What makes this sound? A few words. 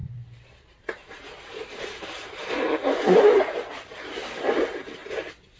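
handling noise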